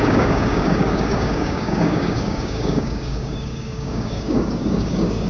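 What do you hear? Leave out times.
Thunder.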